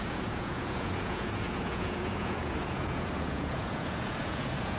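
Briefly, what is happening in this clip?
Steady roar of busy road traffic as a double-decker bus pulls up to the stop.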